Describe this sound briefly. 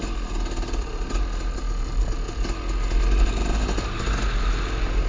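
KTM two-stroke supermoto engine running as the bike is ridden, its pitch rising and falling with the throttle.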